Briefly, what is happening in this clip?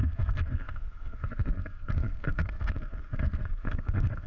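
Wind buffeting a GoPro action camera's microphone as a mountain bike rides downhill on a dirt trail. Tyre noise on dirt runs throughout, with frequent rattles and knocks from the bike over bumps.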